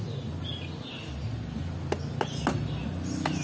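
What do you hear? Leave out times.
Husked coconut being struck with a hand-held tool to crack its shell: sharp knocks, a few single ones.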